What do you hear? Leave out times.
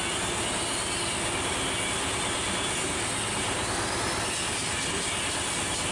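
Wet hand-sanding of filler on a bus's steel side panel: a sanding block and wet sponge rubbing and scraping over the surface, under a loud, steady workshop hiss.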